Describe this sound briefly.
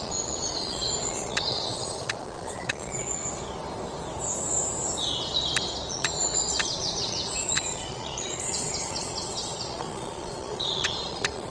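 Small birds chirping and singing fast trills, over a faint steady hum.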